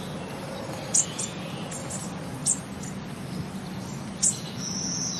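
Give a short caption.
Several birds singing.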